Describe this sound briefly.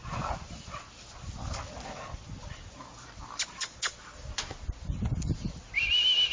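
Dogs play-fighting, growling and scuffling.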